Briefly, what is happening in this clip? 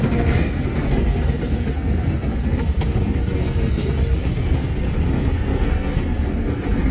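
Heavy diesel earthmoving machinery running, a steady deep rumble with a few faint clicks and clanks.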